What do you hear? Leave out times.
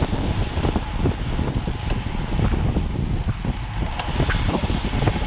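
Wind buffeting a cyclist's action-camera microphone at riding speed: loud, irregular and deep, covering any tyre or drivetrain sound.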